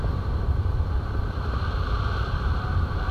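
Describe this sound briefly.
Steady rush of airflow over the camera microphone of a paraglider in flight, with a deep rumble underneath.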